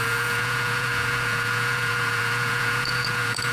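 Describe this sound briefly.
Toshiba X300 Performance HDWR460 6TB 7200 rpm hard drive spinning up.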